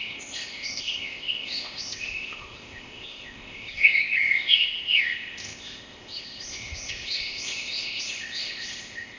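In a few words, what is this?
bird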